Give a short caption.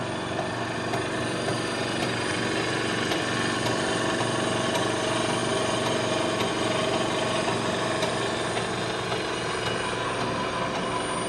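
PharmX high-shear granulating mixer running, its chopper at about 1400 rpm.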